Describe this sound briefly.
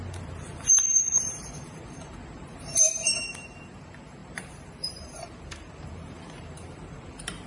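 Sheet of paper being handled and creased on a glass tabletop, with scattered soft rustles and clicks. Metal scissors click and snip against the paper several times.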